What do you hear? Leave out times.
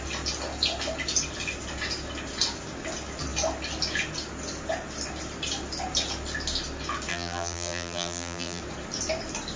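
Thin stream of water trickling from a hose, with many small irregular drips and splashes as a cat laps from the stream.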